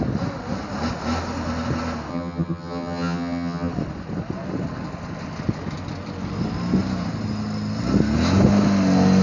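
Classic car engines running; about seven and a half seconds in one engine note rises as it revs and then holds a louder, steady note.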